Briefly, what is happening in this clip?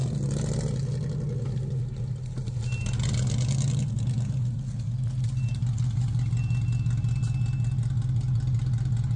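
An off-road 4x4's engine running at fairly steady revs.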